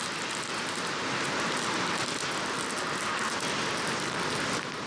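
Steady outdoor rush of rain and wind, with a rumble of traffic underneath.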